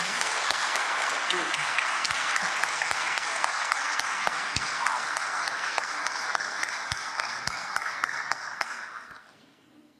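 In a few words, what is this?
applause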